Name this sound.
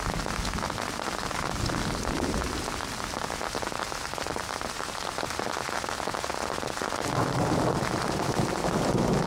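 thunderstorm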